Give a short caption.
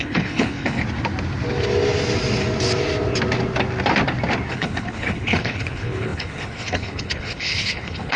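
The plastic front grille of a 2016 Toyota Tacoma is being pulled loose by hand: scattered clicks and knocks of plastic trim and retaining clips.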